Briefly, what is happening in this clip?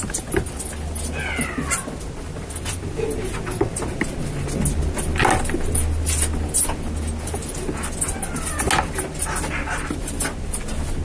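Hamster's claws pattering and scratching on the floor of a plastic tub, with a few sharper knocks.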